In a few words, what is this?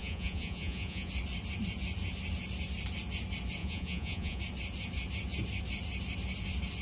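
insects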